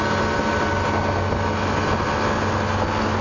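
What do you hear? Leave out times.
Motorboat engine running at a steady pitch as the boat is under way, over a constant rushing noise.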